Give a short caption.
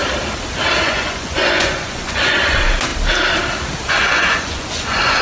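A man breathing hard, winded from kettlebell swings.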